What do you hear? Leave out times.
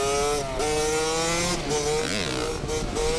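KTM 65 SX two-stroke dirt bike engine under the rider, revving hard through the gears: its pitch climbs in long pulls and drops back at each shift.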